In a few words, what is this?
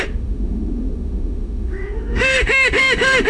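goose call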